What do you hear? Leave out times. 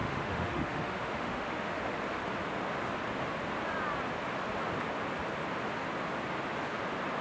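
River whitewater rushing steadily over rapids.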